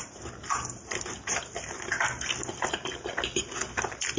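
Close-miked chewing of a fried egg roll with fufu inside: a bite near the start, then irregular small crisp clicks and crackles of the wrapper and mouth.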